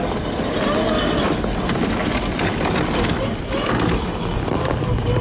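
1/10-scale RC rock crawler's tyres crunching and scrabbling over loose gravel and rock, with scattered clicks and one sharp knock about three and a half seconds in, over a faint steady whine from its brushed 550 electric motor.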